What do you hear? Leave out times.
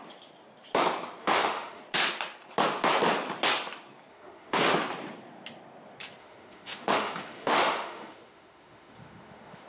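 Rifle and handgun shots on a shooting range firing line.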